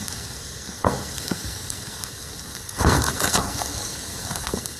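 Chef's knife chopping a carrot on a wooden cutting board: a single knock about a second in, then three quick knocks around three seconds in.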